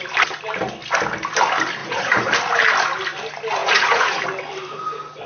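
Shallow bathwater splashing in a bathtub in irregular bursts as a wet cat steps about and is handled in it.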